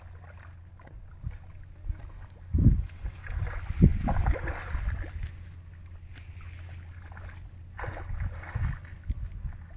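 Hands digging and splashing in a shallow muddy water channel, irregular sloshing with a couple of dull thumps about three and four seconds in and more splashing around eight seconds.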